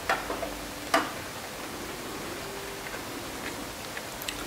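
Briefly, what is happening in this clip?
Eurasian red squirrel moving about on a wooden nut feeder.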